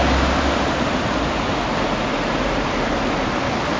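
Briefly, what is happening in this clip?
Steady rushing water, an even noise that holds at one level throughout.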